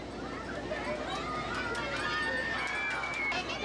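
Several raised voices calling out over steady crowd chatter, as spectators and officials shout around a sumo bout in progress.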